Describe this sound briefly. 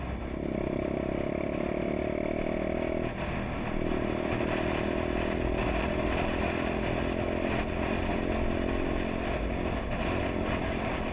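Honda Dax minibike's small four-stroke single-cylinder engine running while riding, heard from the bike itself. The engine note drops briefly several times and picks back up as the throttle is worked, over a steady rush of wind and road noise.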